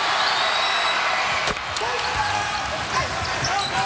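Arena crowd noise, with a basketball bouncing on the hardwood court. There is a sharp knock just under two seconds in.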